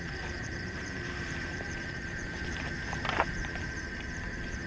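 Insects chirring steadily at several high pitches, one with a fast pulsing beat, over a low rumble; a single sharp click about three seconds in.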